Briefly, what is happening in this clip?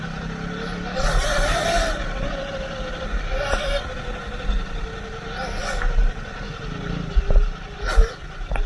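Sur-Ron electric dirt bike running along a bumpy dirt trail: its motor whines, the pitch rising and falling as the rider speeds up and slows down, over repeated low knocks from the trail bumps.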